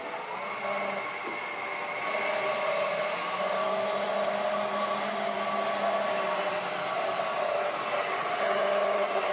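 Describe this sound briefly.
Model railway train running on the layout: a steady electric-motor whine whose pitch drifts slightly.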